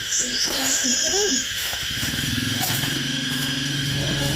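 A small engine, such as a motorbike's, comes in about two seconds in and runs at a steady idle, with a few short high bird chirps in the first second and a half.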